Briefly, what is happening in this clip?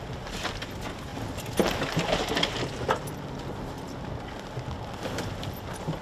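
Pickup truck rumbling along a rough, overgrown dirt track, with scattered knocks and rattles.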